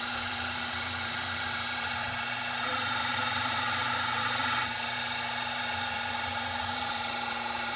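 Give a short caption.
Milling machine running with a steady whine while an end mill machines an aluminium plate.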